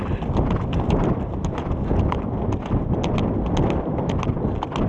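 Horse's hooves clip-clopping on a dirt trail as heard from the saddle, a run of sharp irregular hoof strikes over a steady low rush of wind on the microphone.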